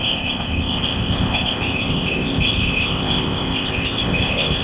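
Dozens of Japanese glass wind-bells (fūrin) ringing together in the wind, a dense, continuous high tinkling of many overlapping chimes over a low rumble.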